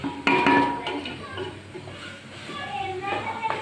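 A wooden spatula stirring thick masala in an aluminium cooking pot, knocking against the pot with one loud ringing clank about half a second in, then softer scrapes and taps.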